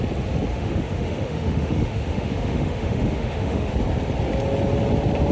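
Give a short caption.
Wind rushing over the microphone of a moving bicycle, with a motor vehicle passing on the adjoining road.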